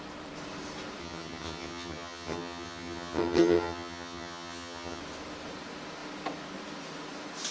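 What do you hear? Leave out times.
Kitchen handling sounds: a few separate knocks and clatters of things being picked up and set down.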